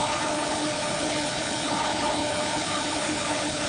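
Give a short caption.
CNC router spindle running and cutting slots into a wooden door panel: a steady loud hiss with a whining tone that comes and goes as the bit moves through the wood.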